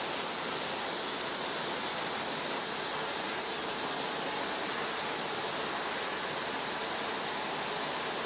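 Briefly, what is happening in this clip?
Jet airliner engines running steadily: a broad, even rush with a constant high whine over it, neither rising nor fading.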